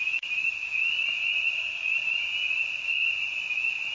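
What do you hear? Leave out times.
Crickets chirping in a steady, high night chorus.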